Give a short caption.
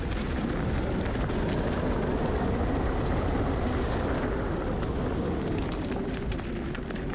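Mountain bike running down a dirt singletrack, with wind buffeting the microphone over the rumble of tyres on the trail.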